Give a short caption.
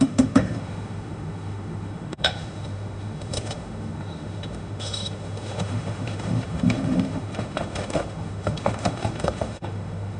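A silicone whisk beating a runny egg, sugar and oil mixture in a ceramic bowl: stretches of quick wet swishing, with sharp taps and clicks of the whisk against the bowl, broken by short pauses.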